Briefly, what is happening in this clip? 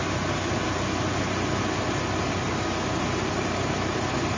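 Early Generac home standby generator's air-cooled OHVI engine running steadily.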